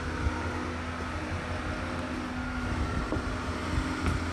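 A steady low machinery hum and rumble, with a few light knocks.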